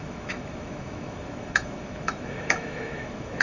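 A few light, sharp metallic clicks at uneven intervals as a cap-head screw with a large washer is handled and started by hand into the threaded insert of a P90/PS90 stock. Some of the clicks ring briefly.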